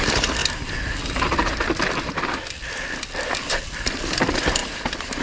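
Mountain bike riding a dirt trail: wind rumbling on the camera microphone and tyres running over dirt and roots, with frequent clicks and rattles from the bike over the bumps.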